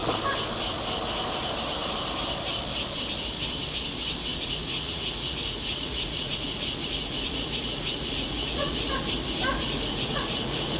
Wenquan Rd., Jhiben - In the roadside
Cicadas, Traffic Sound, Dogs barking
Zoom H2n MS +XY